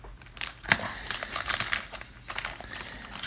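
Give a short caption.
Thin plastic crinkling and rustling in irregular crackly bursts, with small clicks, as a trading card is handled and slipped into a soft plastic penny sleeve.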